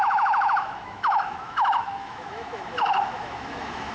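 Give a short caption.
Police vehicle siren.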